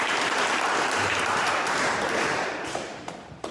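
A small audience applauding, a dense patter of claps that dies away near the end.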